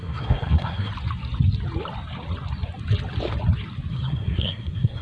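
Water trickling and sloshing as a scoop net is worked and lifted through shallow pond water, under irregular low rumbling.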